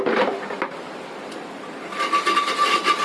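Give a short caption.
Toilet brush scrubbing a porcelain toilet bowl in quick rasping strokes, with a steady thin squeak riding along.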